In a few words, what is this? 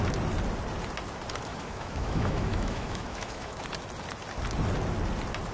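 thunderstorm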